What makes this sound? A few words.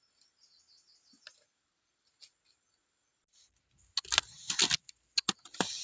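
fruit picking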